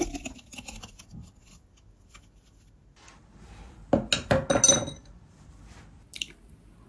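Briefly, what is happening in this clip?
A thick blended smoothie pouring from a glass blender jar into a drinking glass in soft glugs.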